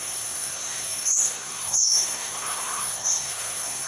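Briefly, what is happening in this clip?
Outdoor ambience: a steady, high insect drone on two pitches.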